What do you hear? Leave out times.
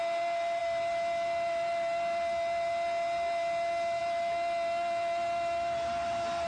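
Brazilian football commentator's long shouted "goool", celebrating a goal.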